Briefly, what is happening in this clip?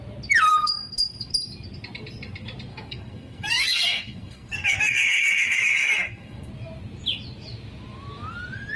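Sulawesi myna (raja perling) singing a varied, loud series of sharp whistles that sweep up and down.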